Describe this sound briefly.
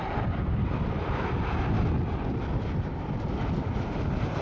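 Boeing 737 twin-engine jet airliner passing low on final approach, its engines a steady, loud rumble and hiss.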